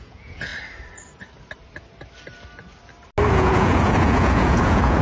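A few faint small ticks and chirps, then, about three seconds in, a sudden switch to loud, steady traffic noise from a busy city road.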